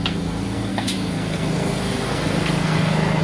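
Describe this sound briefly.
Cups, utensils and glassware clinking and knocking as drinks are made behind a café counter.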